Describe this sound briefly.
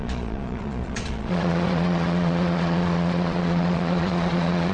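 Steady drone of a large car ferry's machinery heard on board: a low hum with a few steady tones under a noisy rush.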